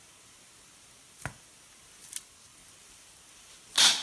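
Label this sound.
squeeze bottle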